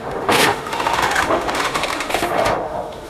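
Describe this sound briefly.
Clear insulating roller blind being pulled down: a rapid mechanical rattle from the roller as the sheet unrolls.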